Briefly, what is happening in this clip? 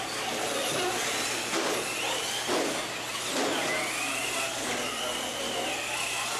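Electric Traxxas Slash RC short-course trucks racing on carpet. Their motors whine up and down in pitch as the trucks speed up and slow for the corners, over a constant rush of tyre and drivetrain noise with occasional short knocks.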